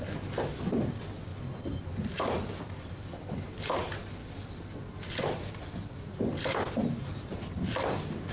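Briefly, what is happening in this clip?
Kitchen knives chopping on wooden chopping boards.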